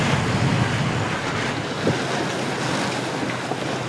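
Steady wind buffeting the microphone over the rush of water around a sailing boat under way.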